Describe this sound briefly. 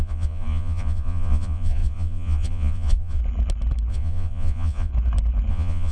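Mountain bike rolling over a rough dirt singletrack, heard from a handlebar-mounted action camera: a steady low rumble of wind and ground noise on the microphone, with constant small clicks and rattles from the bike and tyres over the bumps.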